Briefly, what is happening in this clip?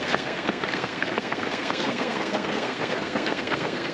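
A large pack of runners going past on a tarmac road: many overlapping footsteps mixed with indistinct chatter and calls from the runners, a dense, steady crowd sound.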